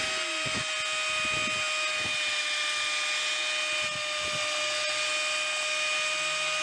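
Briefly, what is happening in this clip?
Power sander running at a steady high whine while a plywood edge is sanded against its spinning sanding drum.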